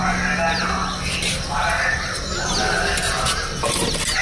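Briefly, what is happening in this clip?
Birds calling over and over.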